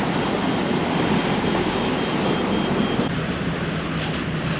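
Steady drone of a boat engine running under way, mixed with wind and water hiss. The sound thins slightly about three seconds in.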